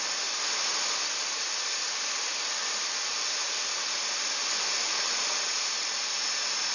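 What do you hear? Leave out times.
Fairchild J44 turbojet running with a steady rushing roar and a high whine, with a few brief dips in level.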